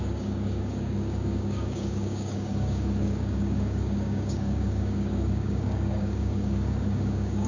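Batter-coated potato slices frying in hot oil in a pan: a steady sizzle with a few sharp crackles, over a constant low hum.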